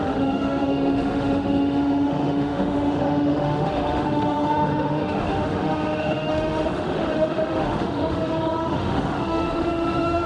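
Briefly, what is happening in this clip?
Electric train's nose-suspended traction motors whining, heard from inside the car, the whine climbing steadily in pitch as the train gathers speed.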